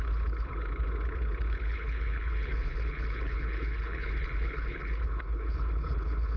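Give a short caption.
Wind rushing and buffeting over the microphone of a camera on a road bike riding at speed: a loud, steady rumble, deepest at the bottom, with no breaks.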